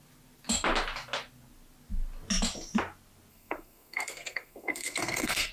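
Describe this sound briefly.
Quarter-inch jack plugs being pushed into the input and output sockets of a Boss RC-3 Loop Station pedal, with metal clicks and cables scraping on a wooden table. The sound comes in several short bursts.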